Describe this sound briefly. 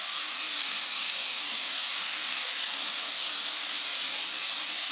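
Steady rush of falling water from a mountain-valley waterfall and stream, an even hiss with no breaks.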